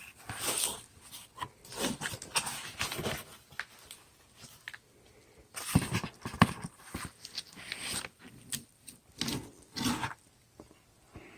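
Cardboard box and plastic wrapping being handled: irregular scraping and rustling, with sharper knocks about five and a half and six and a half seconds in.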